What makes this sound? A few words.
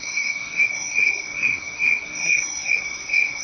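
cricket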